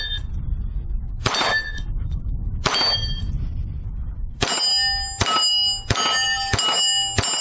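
Browning Buck Mark .22 LR pistol firing eight shots at a steel gong target, each shot followed by the steel ringing from the hit. The first three shots come about a second and a half apart, then five quicker ones under a second apart, the ringing overlapping and dying away near the end.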